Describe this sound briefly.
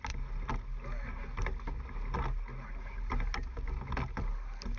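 Racing eight rowed hard, heard from the hull.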